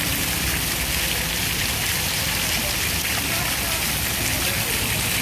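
Ground-level fountain jet spattering water steadily onto wet paving tiles.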